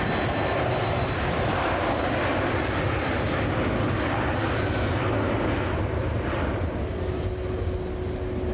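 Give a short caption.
Engines of a Boeing 757-200 jet airliner running during its take-off run and climb-out: a steady rushing noise with a thin high whine held throughout.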